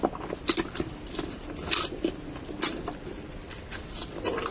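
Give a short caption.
Eating rice by hand from a steel plate: wet chewing and sharp lip-smacking clicks scattered through.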